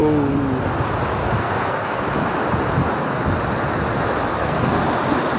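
Mountain stream rushing steadily over granite boulders and rocks. A short pitched sound falls away at the very start.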